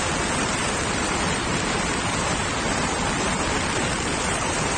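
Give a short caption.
Steady loud rush of a moving passenger train heard from inside the coach: wheels running on the rails, mixed with wind buffeting the microphone.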